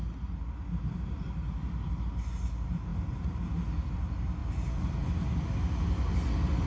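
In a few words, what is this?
train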